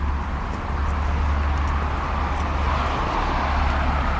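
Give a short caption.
A motor vehicle passing on the street.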